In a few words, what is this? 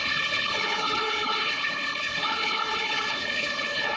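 fire truck siren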